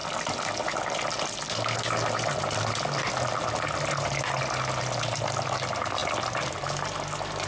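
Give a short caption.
A steel stockpot of potatoes, artichokes and lardons simmering in stock, bubbling steadily as a wooden spoon stirs through it, with a few sharp knocks of the spoon against the pot.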